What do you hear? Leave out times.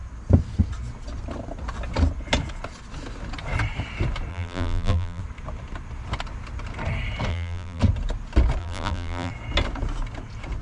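Plastic console trim and its metal frame being handled and shifted by hand: irregular clicks, knocks and taps, with a few short plastic squeaks.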